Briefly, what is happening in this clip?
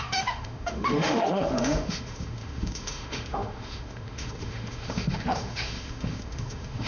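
Several Shih Tzus play-fighting, giving short dog vocal outbursts in scattered bursts.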